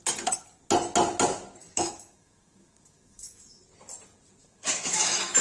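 Metal ladle knocking and scraping against the side of an aluminium pressure cooker pot while stirring a watery potato curry, several sharp clinks in the first two seconds. About a second of louder rasping noise comes near the end.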